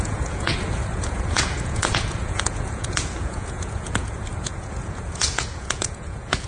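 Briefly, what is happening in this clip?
Wood campfire crackling.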